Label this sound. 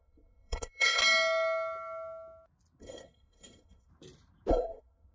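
cookware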